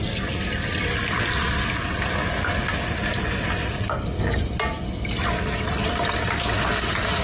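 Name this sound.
water tap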